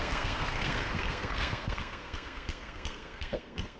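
Congregation clapping: a dense patter of many hands that gradually dies away to a few scattered claps.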